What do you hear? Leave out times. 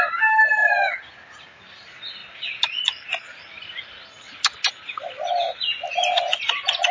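A small hammer taps bamboo stakes into the soil in several runs of quick, sharp taps. Birds call throughout: short repeated low notes and higher chirps.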